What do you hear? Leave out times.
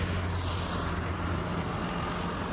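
A motor vehicle engine running steadily, with a low hum under road and wind noise.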